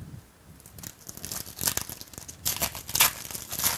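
Foil wrapper of a trading-card pack being torn open and crinkled by hand, a series of crackly rips over about three seconds.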